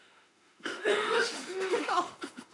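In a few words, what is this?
cough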